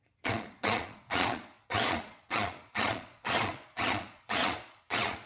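Manual pull-cord food chopper being pulled over and over, about two pulls a second, each giving a quick whirr of the spinning blades that dies away, as it chops cooked chickpeas into coarse shreds.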